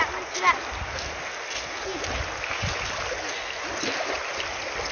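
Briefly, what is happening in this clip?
Shallow stream running over gravel, a steady rushing hiss.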